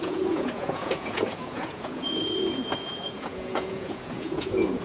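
Racing pigeons cooing over and over at the loft, with sharp clicks and taps scattered throughout. A steady high tone lasts about a second, starting about two seconds in.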